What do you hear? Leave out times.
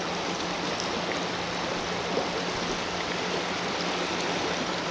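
Rushing creek water flowing steadily, an even rush of stream noise.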